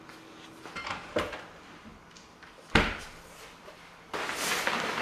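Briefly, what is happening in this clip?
Kitchen handling sounds.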